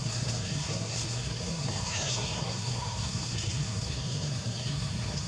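Outdoor forest ambience: a steady high hiss over a low rumble, with a few short chirping animal calls, the clearest about one and a half seconds in.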